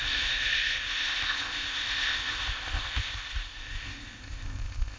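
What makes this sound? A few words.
quad engine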